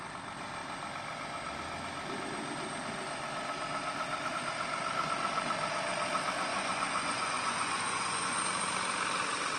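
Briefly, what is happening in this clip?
Heavy diesel trucks idling with a faint high whine.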